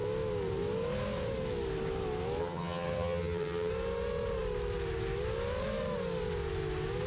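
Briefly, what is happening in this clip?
FPV quadcopter's brushless motors whining loudly.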